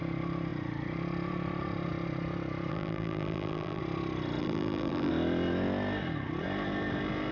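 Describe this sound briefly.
YX 160cc four-stroke single-cylinder pit bike engine running under way, its note rising and falling several times with throttle and gear changes. It is ridden gently on a freshly fitted cylinder head while the head and valves bed in.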